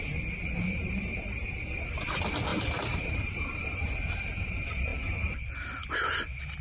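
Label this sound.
bird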